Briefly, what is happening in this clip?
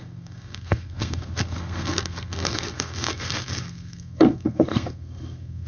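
Handling noise: sharp knocks of small plastic toy figures being moved and set down, and two longer stretches of rustling as the phone is handled and swung around, over a faint steady low hum.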